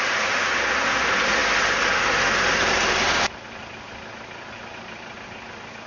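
A car driving past on a wet road, the hiss of its tyres on the wet asphalt growing louder as it nears. It cuts off abruptly about three seconds in, leaving only faint, steady outdoor background.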